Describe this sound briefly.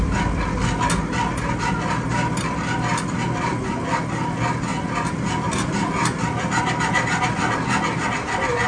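Wire whisk stirring and scraping against the bottom of a non-stick saucepan of hot milk-and-cream custard: a continuous rapid scratching with many small irregular clicks.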